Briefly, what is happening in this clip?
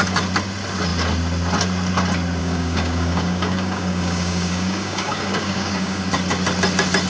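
Heavy hydraulic excavator's diesel engine running steadily with a rapid pulsing drone.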